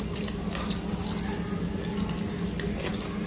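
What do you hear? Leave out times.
A person slurping and chewing instant ramen noodles.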